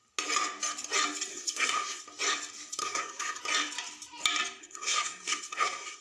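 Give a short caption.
A metal spoon stirring and scraping raw rice around the bottom of an aluminium pressure cooker, in quick repeated strokes with the metal ringing.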